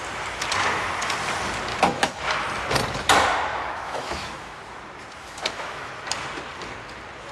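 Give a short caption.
Ice hockey play in front of the net.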